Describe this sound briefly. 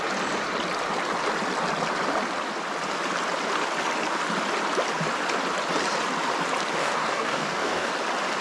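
Shallow, rocky river running over stones and riffles: a steady rush of water.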